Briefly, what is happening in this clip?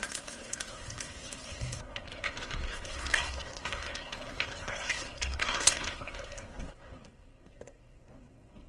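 Tap water running into a bowl of freshly boiled udon noodles as they are rinsed in cold water to firm them.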